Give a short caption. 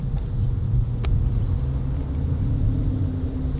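Steady low vehicle rumble, with a few light sharp clicks from a Leica M4-2 rangefinder film camera being handled.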